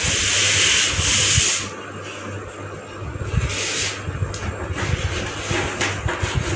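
Chalkboard duster rubbing across a chalkboard for about two seconds, wiping off the chalk, followed by faint rustling and light knocks.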